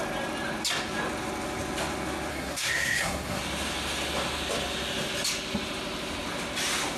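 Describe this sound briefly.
Thermoforming vacuum packing machine running.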